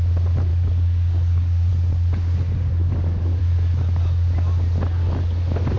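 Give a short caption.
Twin diesel engines of a 54-foot Hatteras Convertible running at speed, a steady low drone, with heavy wind noise on the microphone and rushing water from the hull and wake.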